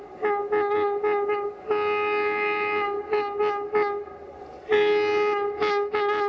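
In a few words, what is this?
train horn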